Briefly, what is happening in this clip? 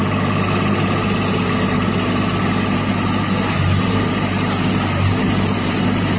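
Derette XC1100 mini tracked loader running steadily with a low drone as it drives on a concrete floor, its rubber tracks in the resonance that shakes the machine on concrete.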